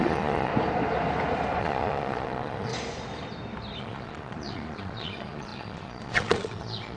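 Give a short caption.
Outdoor ambience: a motor vehicle rising and fading as it passes, with small birds chirping faintly.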